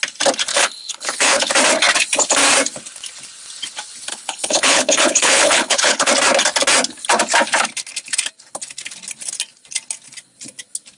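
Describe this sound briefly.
Pneumatic air chisel hammering through a rusted sheet-metal floor pan, cutting out rotted sections of plate.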